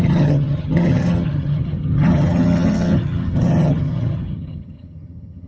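1973 Fiat 124 Special's 1400 cc four-cylinder carburetted engine revved through a racing exhaust, heard at the tailpipe: four throttle blips, each rising and falling in pitch, the third held longer. It then settles back to idle about four seconds in.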